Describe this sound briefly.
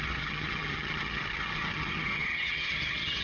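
Go-kart engine running hard, heard from on board the kart.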